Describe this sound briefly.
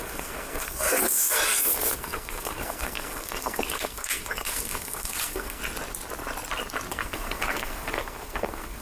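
Close-miked eating of spicy roast chicken: skin and meat bitten and torn from the bone, with moist chewing throughout.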